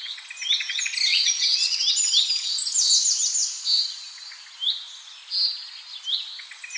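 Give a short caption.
Songbirds chirping and singing.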